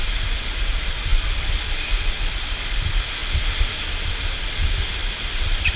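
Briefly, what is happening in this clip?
Steady hiss and low rumble of an indoor swimming pool hall.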